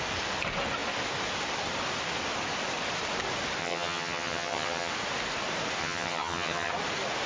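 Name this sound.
floodwater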